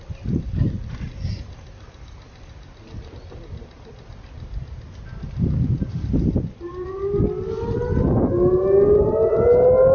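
Israeli air-raid siren sounded as the Yom HaZikaron memorial siren: about six and a half seconds in it winds up, rising in pitch, then holds a loud steady wail. Before it there is only a low rumbling noise.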